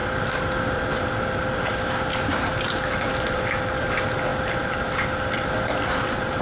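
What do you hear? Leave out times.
A dog's claws clicking irregularly on a hard vinyl floor as it walks about, over a steady background hum.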